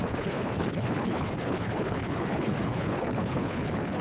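Loud, steady wind noise rushing over the microphone of a phone carried on a moving motorcycle.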